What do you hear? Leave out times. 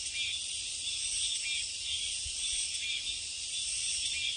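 Dense chorus of summer insects: a steady, high-pitched shrilling that pulses faintly.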